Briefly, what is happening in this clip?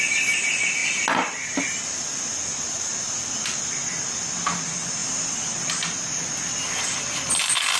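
Steady high insect chirring, like crickets, with scattered sharp clicks and clinks.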